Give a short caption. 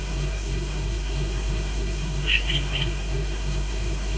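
Steady electrical mains hum in the nest-camera audio.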